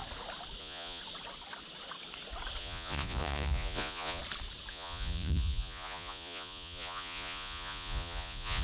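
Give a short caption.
Outdoor handling noise on a body-worn action camera's microphone.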